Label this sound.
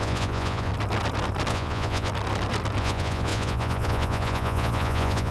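airplane engine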